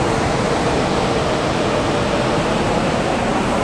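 Steady, even rushing noise of the Ganga river flowing, with no distinct events.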